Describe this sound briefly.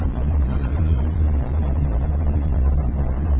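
Steady low rumble of tyres on the road heard inside a car's cabin as the car freewheels, with no engine power.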